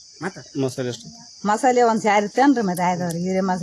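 Steady high-pitched insect buzz, with a woman's voice breaking in briefly and then talking through the second half.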